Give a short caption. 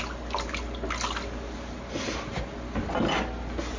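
Water splashing and dripping as a wet skein of dyed wool yarn is lifted and handled in a plastic tub of water in a stainless steel sink.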